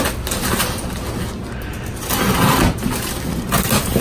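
Cardboard shipping box being opened by hand: packing tape pulled off and the flaps folded back, with low rustling and a few sharp snaps, the loudest nearly four seconds in.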